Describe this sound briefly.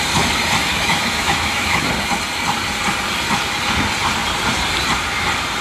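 Hunslet 14-inch saddle tank steam locomotive hissing steam steadily and loudly as it works past hauling carriages, the carriages rolling on along the track.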